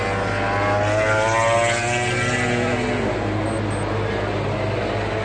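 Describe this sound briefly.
MotoGP race motorcycles' engines revving hard as the bikes pass through a corner, several at once, their high engine pitch climbing and falling again and again as they accelerate and slow, over a steady low hum.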